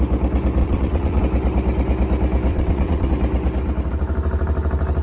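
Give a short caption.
Wooden boat's engine running steadily under way, a deep continuous hum with a rush of water along the hull.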